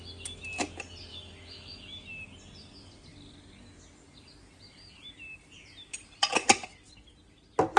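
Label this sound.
dishes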